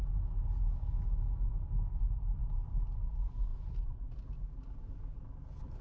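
Low, steady rumble of a car being driven, engine and road noise, getting somewhat quieter over the last couple of seconds.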